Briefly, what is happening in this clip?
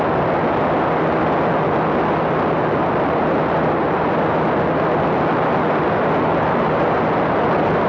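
Steady rush of wind over a camera mounted on a light airplane's landing gear, with the low, even drone of the airplane's engine and propeller beneath it, through the takeoff roll and climb-out.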